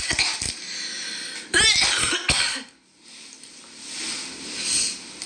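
A person coughing, with a loud burst about two seconds in.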